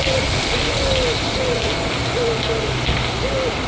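A pigeon cooing faintly: a run of short, soft low coos, about two a second.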